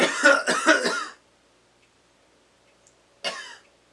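A man coughing into his fist: a quick run of several coughs lasting about a second, then a single cough a couple of seconds later.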